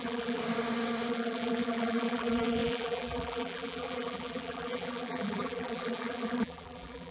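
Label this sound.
honeybee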